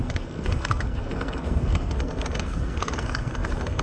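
Mountain bike riding down dry dirt singletrack: the tyres crunch over the ground and the bike rattles with many small irregular knocks, over a low rumble of wind and vibration at the handlebar-mounted camera.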